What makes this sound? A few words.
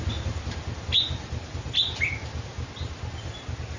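bulbul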